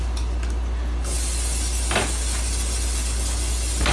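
Aerosol can of nonstick cooking spray hissing steadily as it coats a pan, starting about a second in. Two light knocks come partway through.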